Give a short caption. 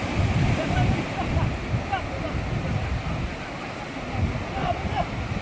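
Surf washing in over a rocky shore and the shallows: a steady rushing of breaking waves, with people's voices calling faintly through it.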